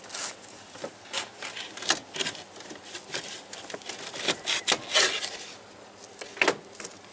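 Irregular clicks, knocks and rustles of someone climbing into a truck cab and shifting a wooden board on the floor by the pedals.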